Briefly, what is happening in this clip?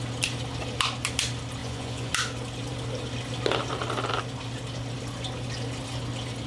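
Reef aquarium sump running: a steady rush of water over a low, even pump hum.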